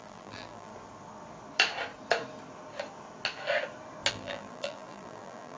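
Metal spoon clinking and scraping against glass bowls as thick semolina idli batter is scooped and poured from one bowl into another. There is a string of separate sharp clinks, starting about one and a half seconds in and coming roughly every half second.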